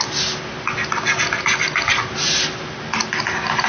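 Pen stylus tapping and scratching on a tablet screen as dashed lines are drawn: an irregular run of small clicks and brief scrapes, quickening in the last second.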